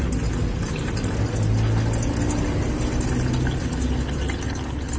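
Water pouring in a thin, steady stream from a glass kettle into a stainless-steel pot, trickling and splashing on the metal bottom.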